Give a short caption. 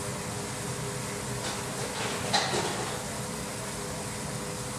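Steady hum and rush of a commercial kitchen's ventilation and gas burners, with a few brief knocks of kitchen clatter.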